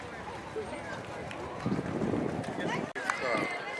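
Indistinct voices of people talking over outdoor street background noise, louder around the middle. The sound breaks off abruptly about three seconds in, then more voices and a thin steady high tone follow.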